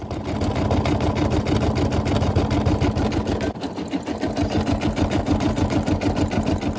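Brother SE625 computerised embroidery machine stitching a design, its needle running at a rapid, even rhythm. It starts up just after the opening and stops near the end.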